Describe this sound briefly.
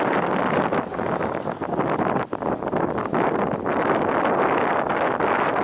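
Wind buffeting the microphone.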